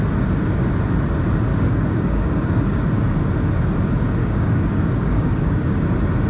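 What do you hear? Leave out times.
Steady cabin noise inside an Airbus A220 in cruise flight: the even, low drone of air rushing past the fuselage and its Pratt & Whitney PW1500G geared turbofan engines running, heard from a seat by the wing.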